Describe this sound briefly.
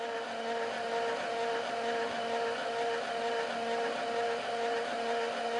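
Milling machine running an end mill along the top of a cast iron bearing-block casting.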